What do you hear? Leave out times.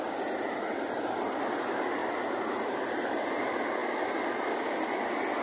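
River rapids, white water rushing over a rock shelf.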